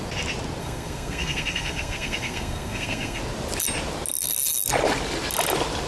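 Spinning reel being cranked on a light rod, its gears giving a fine, fast whirring tick, followed by a few short, loud, high-pitched hissing bursts as a small pike takes the jig and the rod bends.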